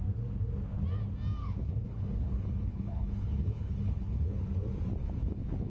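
Sports car engine idling steadily, with wind buffeting the microphone. A person's voice calls out briefly about half a second in.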